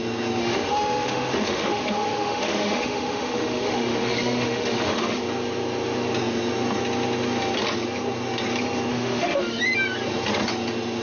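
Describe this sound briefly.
Backhoe loader's diesel engine running, heard from inside the operator's cab; its pitch dips briefly and recovers several times as the digging arm and bucket work. Scattered knocks and clatter sound over it.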